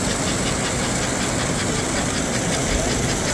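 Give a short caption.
A small motor running steadily, with a fast, even ticking over a low hum.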